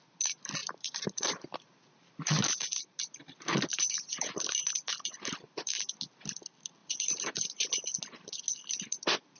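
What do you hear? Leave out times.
Metal tags on a small dog's collar jingling in short, irregular bursts as she pushes her nose over a blanket in burying motions.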